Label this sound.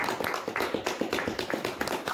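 clapping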